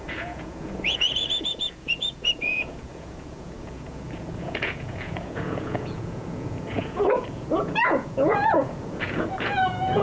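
Border collie puppies yelping and whining in play: a cluster of short, sharp yelps in the second half, ending in a falling whine.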